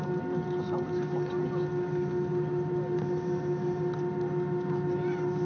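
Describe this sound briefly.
Airbus airliner's jet engines running at steady taxi thrust, heard inside the cabin: a constant low rumble with several steady whining tones on top, not spooling up.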